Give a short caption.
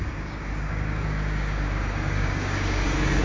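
Road traffic.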